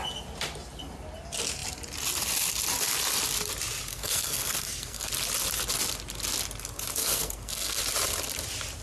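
Plastic bread bags crinkling and rustling as bagged buns are handled and pulled out, in irregular bursts starting about one and a half seconds in.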